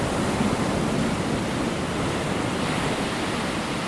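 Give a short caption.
Ocean surf.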